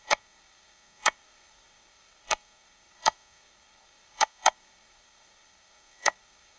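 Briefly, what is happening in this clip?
Computer mouse clicks: eight short, sharp single clicks at irregular intervals, two of them coming in quick pairs.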